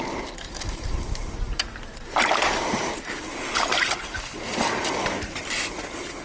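A hooked fish splashing at the water's surface, then water splashing and pouring off a landing net as the fish is scooped up and lifted out. The splashes come in several short, irregular bursts.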